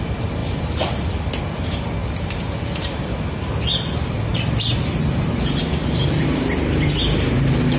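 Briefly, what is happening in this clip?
Outdoor ambience.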